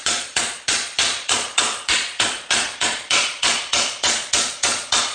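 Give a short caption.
Hammer striking a steel T-dolly held against a sheet-steel reinforcement plate in a bench vise, rolling over the plate's bent edge.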